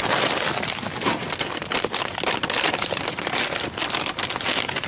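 MRE meal packaging crinkling and crackling irregularly as it is opened and its contents handled.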